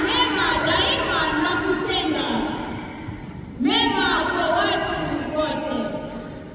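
Speech: a boy reading aloud into a handheld microphone, pausing briefly about two and a half seconds in and again near the end.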